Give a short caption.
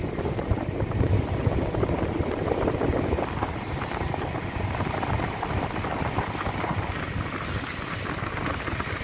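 A boat running at sea.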